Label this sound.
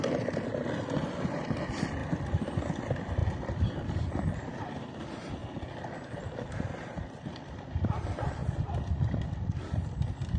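toy truck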